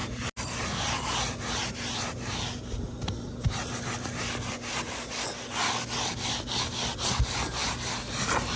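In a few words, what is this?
rag wiping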